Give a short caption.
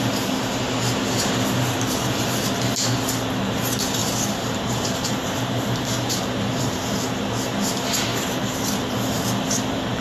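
Light clicking and handling of small metal fittings being turned by hand on a steel plate, over a steady low machine hum.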